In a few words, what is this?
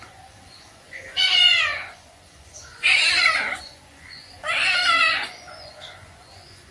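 cat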